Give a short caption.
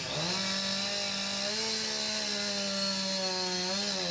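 Two-stroke chainsaw running at high revs as it carves into a wooden log.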